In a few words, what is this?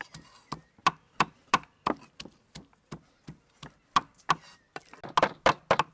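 knife chopping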